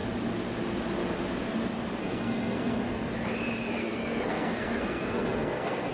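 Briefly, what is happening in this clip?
Seibu 20000-series electric commuter train pulling out of the station and gathering speed along the platform.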